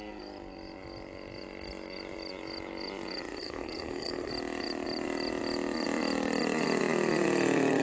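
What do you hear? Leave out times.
RCGF 26cc single-cylinder two-stroke gasoline engine of a radio-controlled Pitts Special biplane in flight.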